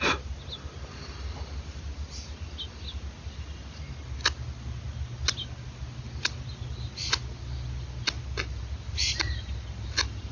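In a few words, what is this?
flint on wood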